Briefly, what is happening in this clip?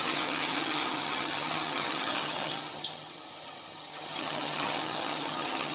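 Electric-motor pharmaceutical waste cutter running loudly and steadily as it shreds tablet blister strips fed into its hopper.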